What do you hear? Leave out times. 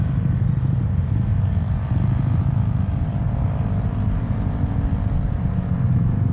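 Wind buffeting the camera microphone: a steady, gusting low rumble.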